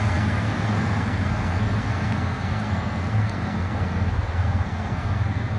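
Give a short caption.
A Taiwan Railways DR3100 diesel multiple unit passing through a station without stopping: its diesel engines hum steadily under the rush of wheels on rail.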